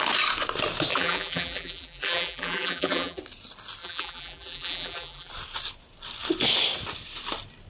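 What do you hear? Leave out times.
Plastic cling film being pulled from its box and wrapped around a molded pulp tray of grapes.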